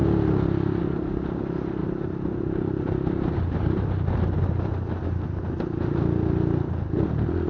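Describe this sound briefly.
Motorcycle engine heard from the rider's seat, pulling away and easing off through several gear changes. The pitch climbs in steady pulls.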